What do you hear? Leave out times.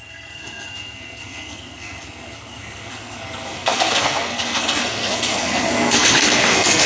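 Diesel-electric locomotive hauling a passenger train towards the microphone, its rumble growing steadily louder.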